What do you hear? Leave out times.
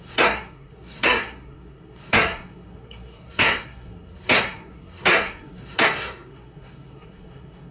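Kitchen knife chopping watermelon into chunks, the blade knocking down onto a plastic cutting board.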